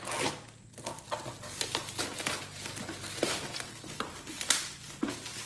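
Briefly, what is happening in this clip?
Black bubble-wrap plastic mailer bag being cut with a utility knife and pulled open, crinkling and tearing in irregular rustles with a few sharper snaps.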